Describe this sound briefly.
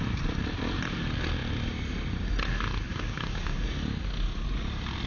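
Several motocross dirt bike engines idling and running at low revs, with occasional knocks.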